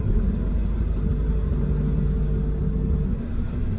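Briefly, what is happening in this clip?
Komatsu PC210 excavator's diesel engine running steadily, heard from inside the cab, its note shifting a few times as the hydraulics are worked.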